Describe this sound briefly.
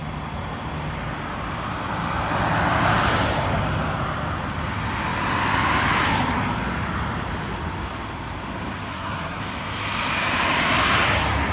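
Road traffic.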